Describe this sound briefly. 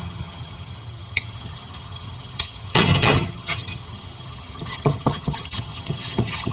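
Coil whisk beating yogurt in a glass bowl.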